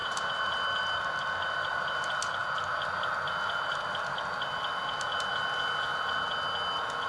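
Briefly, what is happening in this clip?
Model grade-crossing bell ringing in a fast, even ding, over the steady running noise of HO-scale coal hopper cars rolling along the track, with a few short clicks.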